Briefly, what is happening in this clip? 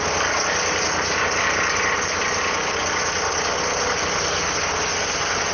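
Wood chipper running steadily while branches are fed into its infeed.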